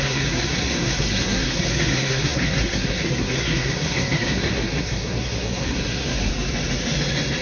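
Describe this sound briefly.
Diesel freight locomotive engine running steadily at an even, constant level.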